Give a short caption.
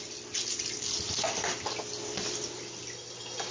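Kittens moving and playing on a hard laminate floor: scattered light taps and clicks over a steady low hum.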